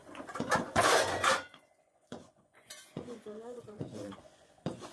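A metal spoon scraping and knocking against a cooking pot while thick flour porridge is stirred, loudest in a run of scrapes about a second in. A voice is heard faintly in the second half.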